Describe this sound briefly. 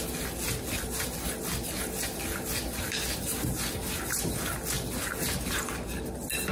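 Naan dough being rolled out with a thin wooden rolling pin on a silicone mat: a soft rolling, rubbing noise broken by many light taps and clicks of the pin.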